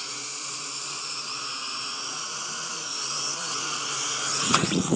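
Small toy quadcopter drone's electric motors and propellers buzzing steadily as it flies in, growing louder toward the end, with a brief louder rush just before the sound cuts off abruptly.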